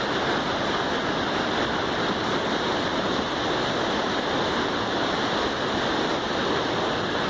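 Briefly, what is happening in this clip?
River in flood: fast, muddy floodwater rushing and churning in a steady, loud, unbroken rush of turbulent water.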